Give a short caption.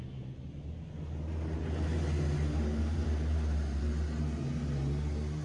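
Water spray from a PDQ LaserWash 360 touchless car wash hitting the car, heard from inside the cabin.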